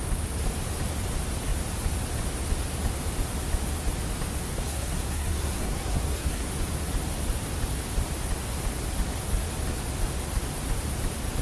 Soundscapes > Nature
2025 09 07 20h40 Gergueil in combe de poisot - Vorest valley ambience
Subject : Ambience recording of the forest. Inside a "combe" (bottom of valley) forest. Microphone was under a bolder/rock with a tree ontop a few meters from the path. Date YMD : 2025 September 08, 05h00 Location : Gergueil 21410 Bourgogne-Franche-Comté Côte-d'Or France. Hardware : Zoom H2n XY mode. Small rig magic arm. Weather : Rain. Processing : Trimmed and normalised in Audacity. Zoom was set at 6gain, added a little in post. Notes : Nothing of significance, I don't hear many animals sadly. There is a thunderstorm and heavy rain in the recording.
21410, ambiance, ambience, combe, Cote-dor, country-side, downpour, field-recording, forest, France, Gergueil, H2n, nature, night, rain, rural, Tascam, valley, XY, Zoom